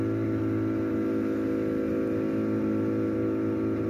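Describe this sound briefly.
A motorboat's engine running at a steady cruising speed, a constant drone that holds one pitch.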